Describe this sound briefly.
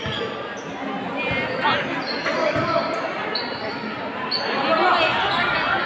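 A basketball bouncing on a court during live play, a series of separate dribbles, over the chatter and shouts of a crowd in a large covered hall.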